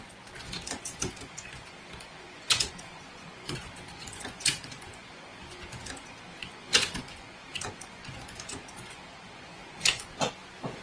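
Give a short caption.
Fast touch-typing on a Logitech K780 wireless keyboard.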